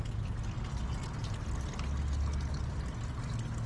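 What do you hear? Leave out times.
Water running and splashing steadily.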